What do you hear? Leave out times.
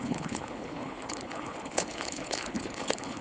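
Bicycle rolling over rough, broken asphalt.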